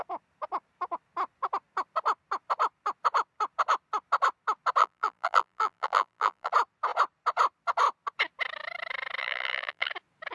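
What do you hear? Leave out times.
Chukar partridge calling: a series of short clipped chuck notes that quickens and grows louder, the species' rally call.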